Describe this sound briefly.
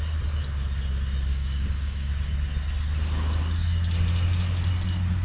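Night insects, crickets among them, chirring steadily over a low steady hum.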